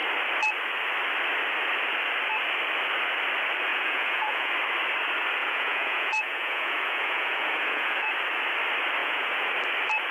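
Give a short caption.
Shortwave radio in upper sideband receiving the "New Pip" signal on 6218 kHz.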